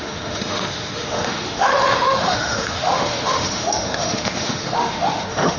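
A horse going down and rolling on its back in dry dirt, with dull thumps of its body and hooves against the ground, about half a second in and again near the end.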